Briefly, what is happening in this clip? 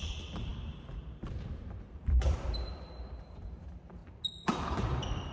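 Badminton rally.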